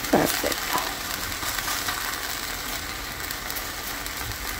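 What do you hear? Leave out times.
Pancake batter frying with a steady, soft sizzle in a nonstick pan.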